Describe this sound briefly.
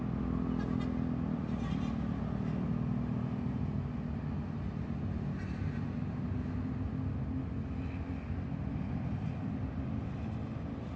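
Steady rumble of toll-road traffic, with the engine drone of passing heavy vehicles swelling louder at times.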